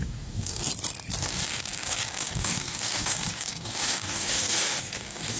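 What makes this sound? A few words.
handling noise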